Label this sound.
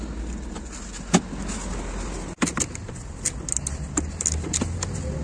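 ratchet wrench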